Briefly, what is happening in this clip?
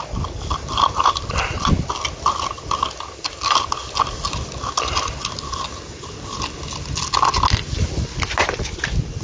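Wooden fork scraping and knocking against lumps of concrete in a plastic cup of cement-dissolver liquid: irregular crunchy scrapes and clicks as the pieces are poked and fished out.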